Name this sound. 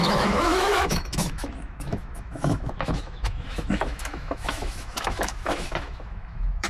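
zipper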